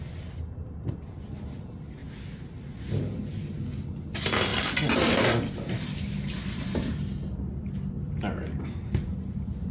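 Sponge wiping flour and dough scraps off a kitchen countertop, faint rubbing and scraping. About four and a half seconds in, a louder rush of hissing noise lasts about two and a half seconds.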